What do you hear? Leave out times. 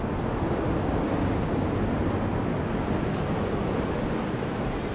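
Ocean surf breaking and washing up a sandy beach in a steady rush.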